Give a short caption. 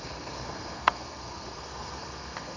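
Insects chirping in a steady, high, pulsing drone.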